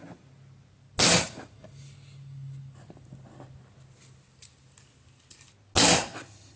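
Two shots from a Webley Junior .177 spring-piston air pistol, about five seconds apart, each a sharp crack that dies away within half a second; the pellets cross the chronograph at about 300 fps. Faint small clicks and handling noises between the shots.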